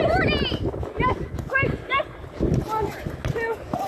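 High-pitched voices of players calling out on the field, and one sharp thud of a soccer ball being kicked about three and a half seconds in.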